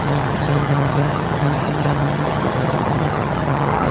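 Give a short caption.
Steady outdoor background noise with a low, even hum.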